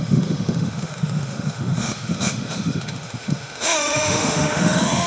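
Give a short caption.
Small glow-fuel (nitro) engine of a radio-controlled car running, its high whine rising and falling as it revs up and eases off.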